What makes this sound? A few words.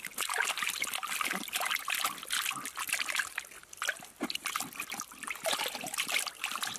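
water splashing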